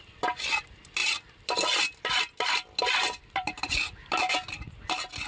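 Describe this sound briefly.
Perforated metal skimmer spoon scraping fried dried red chillies, shallots and tomato out of an aluminium pot onto a steel plate.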